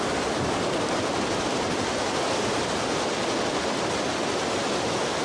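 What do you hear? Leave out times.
Steady, even hiss of wind blowing through the woods.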